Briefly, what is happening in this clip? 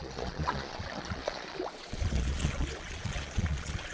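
Wind buffeting the microphone in irregular low rumbling gusts.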